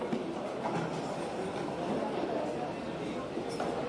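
Steady chatter of many people talking at once in a crowded room, with no single voice standing out. A brief click sounds near the end.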